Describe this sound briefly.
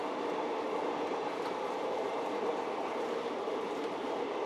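'Tin Hare' rail motor running steadily along the line, a continuous drone of engine and wheels on rail with a few faint clicks from the track.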